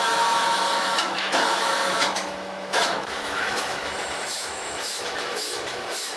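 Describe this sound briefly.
Sawmill machinery running.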